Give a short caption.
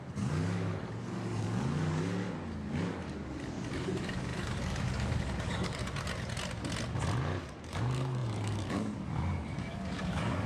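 Rock bouncer buggy's engine revving hard, up and down again and again, as it claws up a rocky hill climb.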